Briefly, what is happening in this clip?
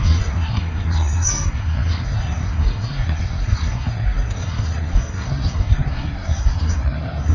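Birds chirping and twittering throughout, over a steady low rumble from the diesel locomotives of an approaching CSX freight train.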